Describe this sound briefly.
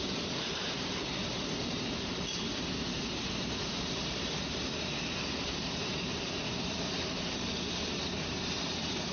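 Boeing 747 jet engines running: a loud, steady roar.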